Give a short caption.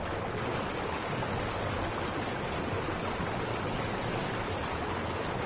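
Ocean surf: a steady rush of breaking water, even in level throughout, with no rise and fall of single waves.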